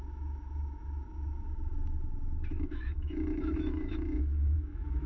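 Land Rover Tomcat driving in slow traffic: a steady low rumble of engine and road noise that grows louder about one and a half seconds in.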